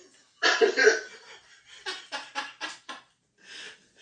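A man laughing hard: a loud burst of laughter, then a quick run of short 'ha' pulses about two seconds in.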